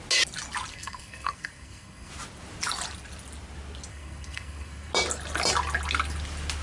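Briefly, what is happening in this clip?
Caramelized fish sauce dripping and splashing as it is poured into a ceramic bowl, in scattered sharp splashes and taps.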